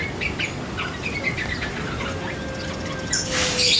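Small birds chirping: a run of short, high chirps, thinning out after about two seconds. Near the end comes a brief, louder rustling noise.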